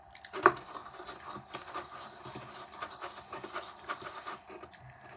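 Close rubbing and rustling handling noise, with one sharp knock near the start. It lasts about four seconds and then stops.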